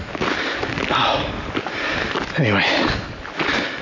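A man breathing hard after a steep uphill hike, with two short voiced sounds, about a second in and near three seconds, over footsteps on a stony path.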